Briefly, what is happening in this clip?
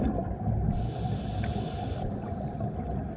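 Underwater sound of scuba divers: a loud, muffled, surging rumble of exhaled bubbles from their regulators.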